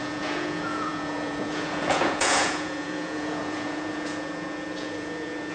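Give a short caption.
Steady mechanical hum at one constant pitch.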